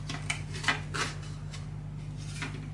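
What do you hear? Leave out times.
Hard plastic parts of an RC crawler kit clicking and clattering as they are handled and pried apart.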